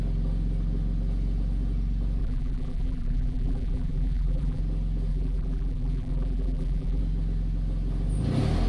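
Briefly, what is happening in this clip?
2009 Toyota Camry's 3.5-litre V6 running, heard from inside the cabin.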